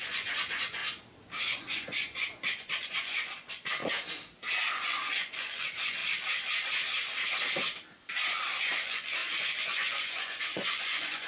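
Cobbler batter being stirred briskly by hand in a mixing bowl: a quick run of repeated scraping strokes against the bowl, with two short pauses.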